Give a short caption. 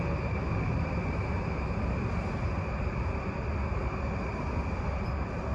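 Inside a JR East E235-1000 series electric train, a steady running rumble as the train slows to a stop.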